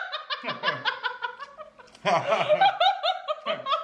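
A woman and a man laughing together in quick, repeated bursts. The laughter comes in two bouts, the second starting about two seconds in.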